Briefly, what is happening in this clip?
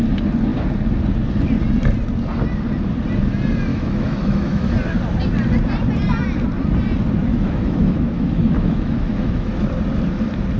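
Steady low rumble of wind on the microphone and tyres on asphalt from a bicycle ride, picked up by a handlebar-mounted camera.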